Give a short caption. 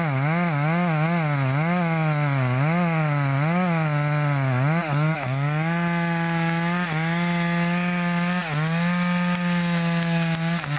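Hitachi excavator's engine running steadily while its grapple works through brush.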